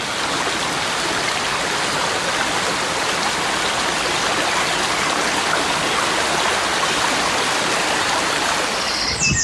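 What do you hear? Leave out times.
A small stream running.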